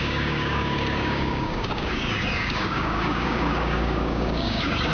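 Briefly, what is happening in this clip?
Go-kart engine heard from the driver's seat, its pitch rising under throttle and dropping off again several times over a lap, with tyres scrubbing through the corners.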